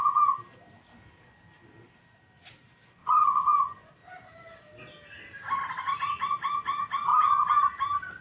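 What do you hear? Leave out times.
Zebra doves (perkutut) cooing: a few single loud coos and several runs of rapid staccato notes, with softer, higher chirps between them.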